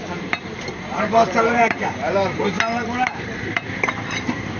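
Butcher's cleaver chopping beef on a wooden log chopping block: about half a dozen sharp, irregular chops, with people's voices chattering in the background.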